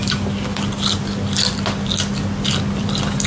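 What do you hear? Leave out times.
Close-up crunching and chewing of chilli-cooked rhinoceros beetles, with irregular sharp cracks of the beetles' shells.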